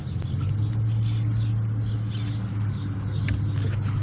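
Electric trolling motor on the bass boat running with a steady low hum.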